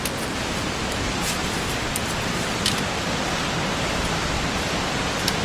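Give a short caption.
Steady rush of fast-flowing river water.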